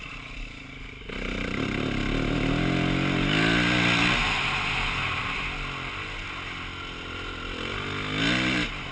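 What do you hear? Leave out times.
2009 BMW G450X's single-cylinder four-stroke engine under way, its pitch rising and falling over and over as the throttle is opened and rolled off, under a steady rushing noise.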